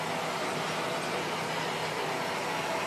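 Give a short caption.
Massey Ferguson 7626 tractor's engine running steadily under load, heard from inside the cab while it pulls a Horsch Joker disc harrow across the field.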